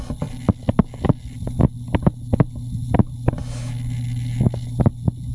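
Stylus tapping and scratching on a tablet screen during handwriting: irregular short clicks, a few a second, over a steady low electrical hum.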